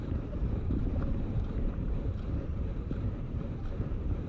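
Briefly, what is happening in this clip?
Steady wind rushing over the microphone of a bicycle riding along a road.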